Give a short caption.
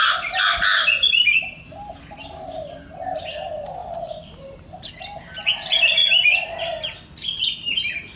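Caged songbirds calling.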